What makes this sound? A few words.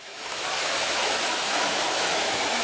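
waterfall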